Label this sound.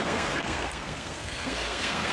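sea waves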